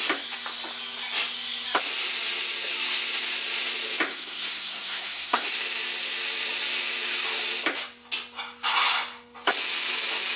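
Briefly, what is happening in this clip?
Electric arc welding on a steel rack.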